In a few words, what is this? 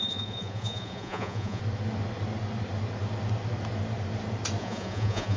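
hand bell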